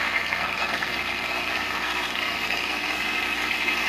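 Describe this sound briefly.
Rovan 71cc two-stroke petrol engine of a 1/5-scale Baja RC buggy idling steadily through its tuned expansion pipe.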